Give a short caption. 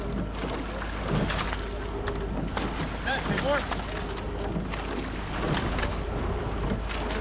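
Quad scull under way at a steady stroke rate.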